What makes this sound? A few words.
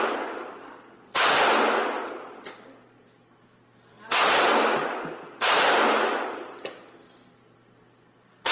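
pistol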